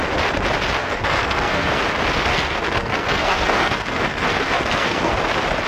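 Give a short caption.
Heavy wind noise on the microphone of a GoPro on a Yamaha R15 motorcycle riding at highway speed: a steady, loud rush with no distinct engine note.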